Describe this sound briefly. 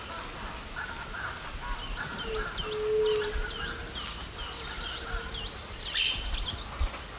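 Wild birds calling.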